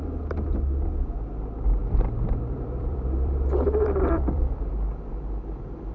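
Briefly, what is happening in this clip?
Car cabin on a rainy drive: steady engine and tyre rumble.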